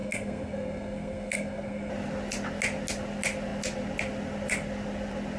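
A person snapping her fingers, about nine sharp snaps at an uneven pace, coming quicker in the middle, over a faint steady hum.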